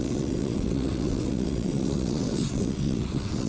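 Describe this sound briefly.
Small gas-canister stove burning with a steady, low rushing noise under a glass flask of water.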